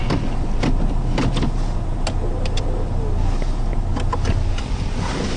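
Honda Civic being shut down after parking, heard inside the cabin. The engine's low idle hum drops away a little past halfway, with several sharp clicks from the car's controls.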